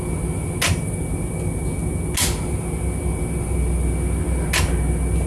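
Three separate clicks from a TEAC V-2RX cassette deck's front-panel transport buttons being pressed, the second the loudest. A steady low hum and faint hiss run underneath.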